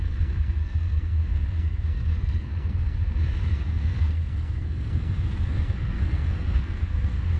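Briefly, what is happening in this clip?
2015 Ducati Multistrada's twin-cylinder engine running at road speed, with steady low wind rumble on the bike-mounted camera's microphone throughout.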